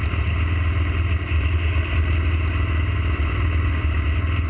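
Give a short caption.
Yamaha motorcycle running at road speed: a steady deep engine drone mixed with wind noise.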